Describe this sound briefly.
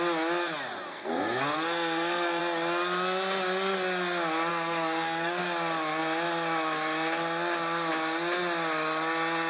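Chainsaw running at high speed while cutting a notch into a large 8-by-8 timber beam. Its pitch dips sharply and recovers several times, about five.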